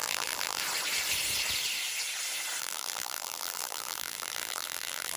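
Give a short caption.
CNC plasma torch cutting quarter-inch abrasion-resistant steel plate over a water table: a loud, steady hiss of the arc.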